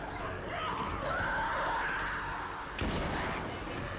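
Zombies shrieking and snarling, then a single loud gunshot about three seconds in that rings out briefly.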